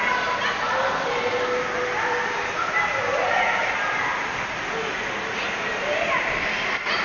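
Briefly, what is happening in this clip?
Water rushing steadily through an indoor pool's current channel, with the echoing, overlapping voices and shouts of swimmers around the pool hall.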